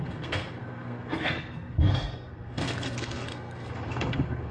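Kitchen handling sounds: knocks and clatter of things being moved and set down on the counter, a short rustle, and a heavy thump about two seconds in, over a steady low hum.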